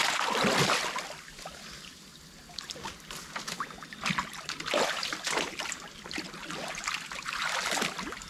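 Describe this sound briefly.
Water splashing and dripping as sticks and mud are pulled out of a beaver dam, with water trickling through the breach. The splashes come in irregular bursts.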